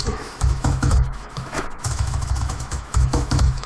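Computer keyboard being typed on: irregular keystroke clicks in short quick runs.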